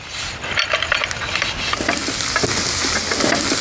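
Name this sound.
paella pan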